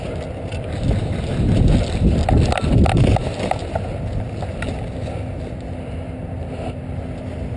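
Footsteps rustling and crunching through dry fallen leaves, with a low rumble on the microphone that is loudest about two to three seconds in. A few sharp clicks sound around the middle.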